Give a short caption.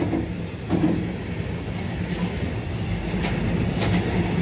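Freight train of silo tank wagons, hauled by a class 270 electric locomotive, passing close by: wheels clattering over rail joints with a steady rumble.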